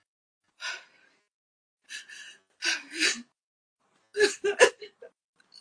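A woman crying heard over a video call: breathy gasps and exhalations, then a burst of short, sharp sobs about four and a half seconds in.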